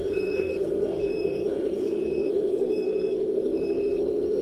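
RC dump truck's sound module playing a steady diesel engine drone under a reversing beeper that beeps about once a second as the model truck backs up.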